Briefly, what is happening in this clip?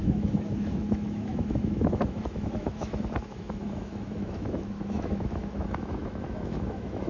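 Motor launch engine running steadily under way, with wind buffeting the microphone and water rushing past the hull.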